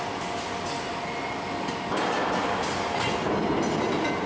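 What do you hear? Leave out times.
Robotic MIG arc welding on a car body frame member.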